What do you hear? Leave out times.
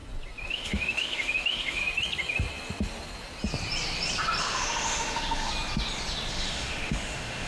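Wild turkeys gobbling.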